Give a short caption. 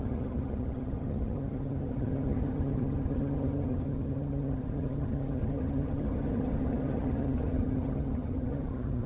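Peterbilt 389 semi truck's diesel engine running steadily under way, a constant low hum heard from inside the cab.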